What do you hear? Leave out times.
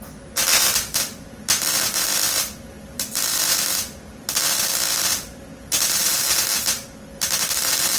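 Wire-feed welder stitch-welding a sheet-steel shifter mount into a car's floor pan: a crackling buzz in about fifteen short bursts, with short pauses between them.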